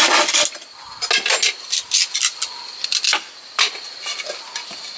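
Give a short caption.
Hand saw cutting bamboo in fast back-and-forth strokes.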